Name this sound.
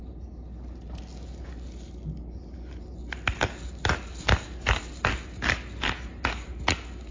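spice grinder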